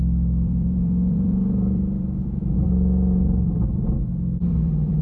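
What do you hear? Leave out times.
Jeep Wrangler Rubicon 392's 6.4-litre HEMI V8 running through a straight-piped exhaust that dumps off the X-pipe just ahead of the rear axle, heard from inside the cab while driving. The loud low engine note dips in pitch several times and climbs back as the Jeep gets on and off the throttle.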